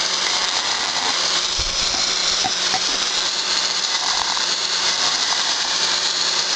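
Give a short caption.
Small angle grinder with a segmented diamond disc running at full speed while it scores crossing cuts into the back of a porcelain tile. The motor keeps up a steady high whine.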